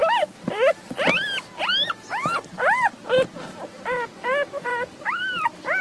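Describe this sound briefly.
Newborn miniature dachshund puppies squeaking and whimpering.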